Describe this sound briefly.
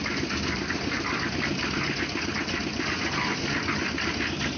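Portable concrete mixer running steadily, its motor and turning drum making a continuous mechanical noise with a fast, even pulse.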